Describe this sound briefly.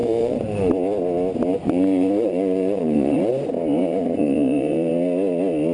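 GasGas 300 EC's 300 cc single-cylinder two-stroke engine being ridden hard off-road, its pitch climbing and dropping again and again with throttle and gear changes.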